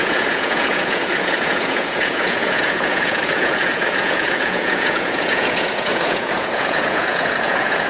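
Large hail and heavy rain pelting down in a thunderstorm, a dense, steady clatter of countless small impacts.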